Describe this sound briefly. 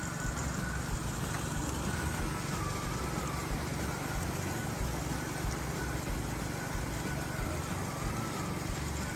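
Small gasoline engine running steadily, driving a highbanker's water pump, with water spraying from the PVC spray bar and rushing through the hopper's classifier grate.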